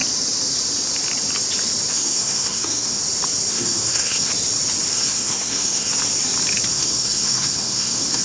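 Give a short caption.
Steady, faint, high-pitched drone of an insect chorus.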